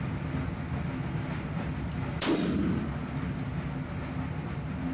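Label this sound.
pistol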